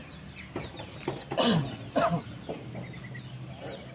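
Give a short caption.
A chicken calling.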